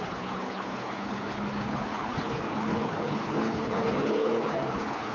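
Steady outdoor street noise with road traffic, swelling a little about four seconds in, with faint distant voices.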